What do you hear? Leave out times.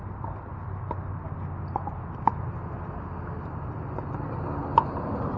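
Pickleball paddles hitting a hard plastic ball during a doubles rally: a string of sharp pops at irregular intervals.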